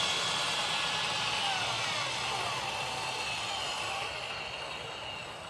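GTO 2002XL dual gate opener's two linear actuators, driven by freshly fitted RS550 motors through their grease-packed gearboxes, whining steadily as they swing the gates open, the sound fading gradually toward the end. The opener is working again after the motor replacement.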